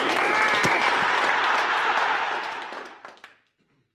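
Small audience applauding, the clapping tapering off and ending about three and a half seconds in.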